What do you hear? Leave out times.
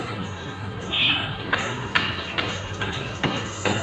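Irregular short scrapes and taps of hands working at something on a tiled floor, with short high chirps, taken for birds, in the background.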